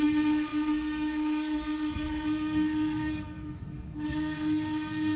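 Steam whistle of Heisler No. 3, a 1915 wood-burning geared steam locomotive, blowing two blasts at one steady pitch: a long one of about three and a half seconds, then after a short break a second that starts about four seconds in and carries on.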